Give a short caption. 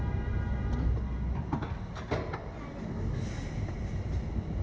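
Steady low rumble with a few knocks.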